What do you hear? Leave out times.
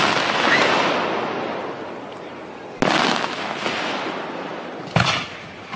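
Fireworks going off in volleys.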